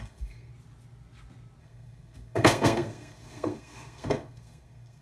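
Wooden doll bed set down on top of a wooden dresser: a few light knocks, then a clatter of knocks about two and a half seconds in, with two lighter knocks after.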